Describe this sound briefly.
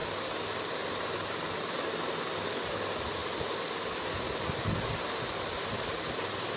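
Steady rushing room noise with scattered soft low knocks.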